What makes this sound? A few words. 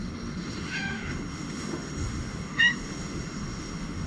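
cat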